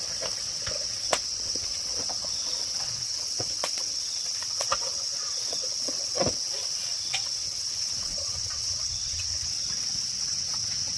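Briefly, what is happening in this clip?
Steady, high-pitched chorus of insects.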